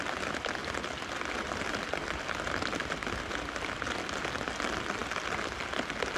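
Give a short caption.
Steady rain falling, with a dense spatter of drops striking the fabric of an umbrella close overhead. It holds an even level throughout.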